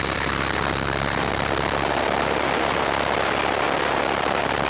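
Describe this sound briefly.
Align T-Rex 500 electric RC helicopter in flight, picked up by its onboard camera: a steady rushing hiss with the motor and rotor running as steady tones beneath.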